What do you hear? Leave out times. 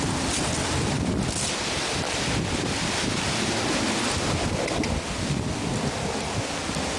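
Wind buffeting the camera microphone, a steady low rumble.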